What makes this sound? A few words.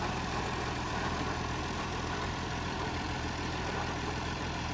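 tractor engine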